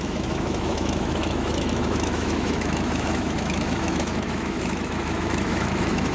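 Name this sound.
tractor engine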